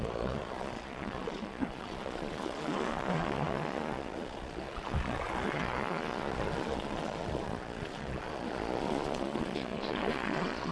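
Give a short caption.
Small surf breaking and washing up a sandy beach, mixed with wind buffeting the microphone.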